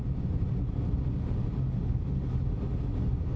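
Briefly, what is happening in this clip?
Steady cabin noise of a light aircraft descending on a landing approach: rushing airflow with an even, low drone underneath.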